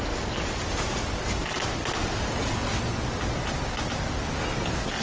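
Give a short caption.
Steady hiss in an empty room with a few light clicks and knocks.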